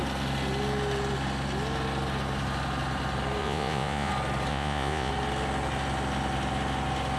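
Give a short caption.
Kioti CK2510 compact tractor's three-cylinder diesel running steadily close by.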